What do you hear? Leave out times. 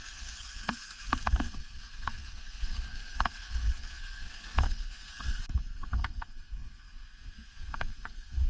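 Low rumble and irregular sharp knocks and crunches of a handheld action camera being moved about over snow and rock.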